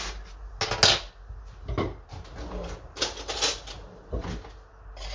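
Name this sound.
cutlery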